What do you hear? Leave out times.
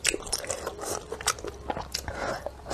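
Close-miked eating sounds: a person chewing thick noodles with a steady run of small wet mouth clicks, and slurping them up loudly a few times.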